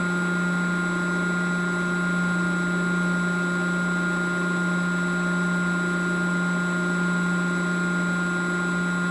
This is the biggest dump of Belgium. Here, a big pump is catching gas in the garbages.